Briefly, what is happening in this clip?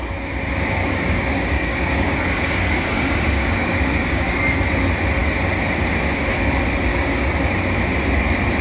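A train moving through a station, its running rumble on the rails growing gradually louder, with short high-pitched wheel squeals.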